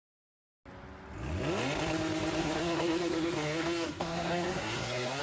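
Porsche 911's flat-six engine revving hard under full acceleration. It starts abruptly about half a second in, climbs steeply in pitch and holds high, then dips briefly about three and a half seconds in, as at a gear change, and climbs again.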